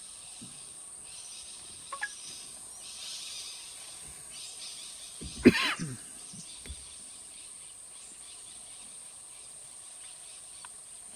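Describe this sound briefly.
Outdoor ambience under a steady high-pitched insect drone.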